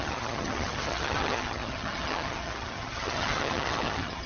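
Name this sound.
sea waves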